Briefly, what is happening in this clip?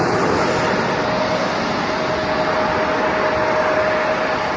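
Jet airliner engines heard across the airfield.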